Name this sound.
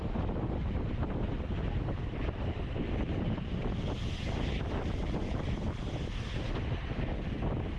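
wind noise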